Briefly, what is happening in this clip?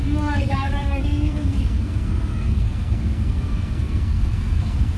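Airliner cabin noise as the jet moves on the ground.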